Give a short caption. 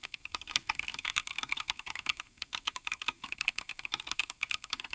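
Rama Works Kara SEQ2 60% mechanical keyboard with unlubed Kinetic Labs Salmon tactile switches, lubed Matrix stabilizers and GMK keycaps, no case dampening, typed on steadily as a sound test. A continuous patter of keystrokes with a few brief pauses.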